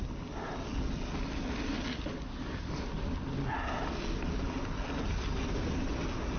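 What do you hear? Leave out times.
Canyon Spectral mountain bike riding along a dirt forest singletrack: steady tyre rumble on the trail and rattle of the bike, with wind buffeting the action camera's microphone.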